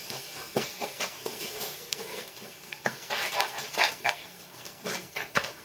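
Wooden spatula stirring and scraping a wet mix of grated coconut, milk and roasted wheat flour in a non-stick frying pan: faint, irregular soft scrapes and knocks against the pan.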